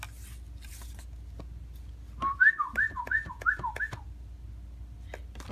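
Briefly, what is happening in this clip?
A person whistling bird-like chirps as the crossbill's call: a quick run of about five short chirps that swoop down in pitch.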